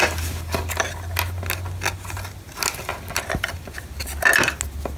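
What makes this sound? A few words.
plastic case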